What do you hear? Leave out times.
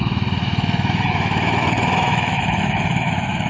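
Small garden tractor engines running hard as the tractors churn through deep mud, the engine pitch rising and falling with the throttle.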